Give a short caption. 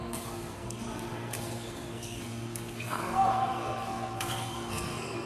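Badminton rackets striking a shuttlecock during a rally.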